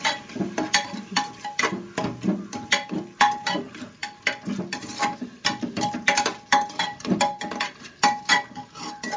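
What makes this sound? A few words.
spatula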